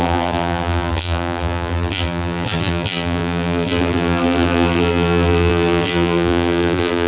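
Sharp metallic clinks and taps of hand tools and loose parts while a motorcycle's clutch housing is taken apart, several scattered through, the loudest a knock near the end, over a steady low drone.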